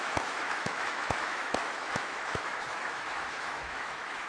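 Audience applauding at the end of a talk, a steady clatter of many hands that begins to taper off near the end.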